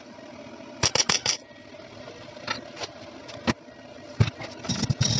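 Hand wire brush scrubbing fresh tack welds on a steel tube in quick scratchy strokes, starting about four and a half seconds in. Before that, a few scattered metallic clicks and knocks.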